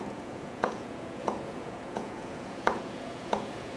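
Combat knife cutting quarter-inch leather in quick repeated strokes. Each stroke ends in a short, sharp knock, about seven evenly spaced knocks, roughly one every two-thirds of a second.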